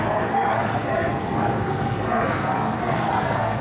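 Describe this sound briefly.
A small dog barking repeatedly in short bursts while running an agility jumpers course, over background talk from people around the ring.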